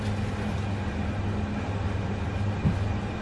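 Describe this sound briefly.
Steady low machine hum.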